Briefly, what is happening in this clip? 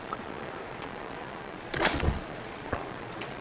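Steady rush of stream water, with a few small clicks.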